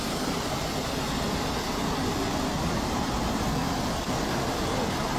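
Steady rushing hiss of water jets spraying a MAN truck as it drives through a truck-wash frame, with the truck's diesel engine running underneath.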